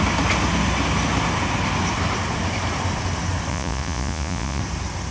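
Tobu N100 series Spacia X electric train running past on the line, its wheels rumbling on the rails with a few faint clicks. The sound slowly dies away as the train draws off into the distance.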